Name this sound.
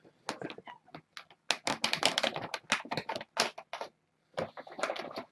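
cat kibble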